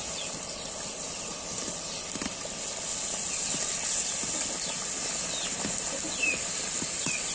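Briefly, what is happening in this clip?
Fish curry boiling in a karahi over a wood fire on a mud stove.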